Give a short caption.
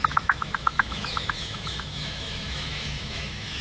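Ambient animal calls.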